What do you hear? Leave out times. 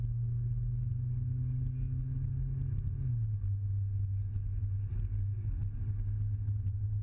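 Mazda6 engine and road noise heard from inside the cabin at highway speed.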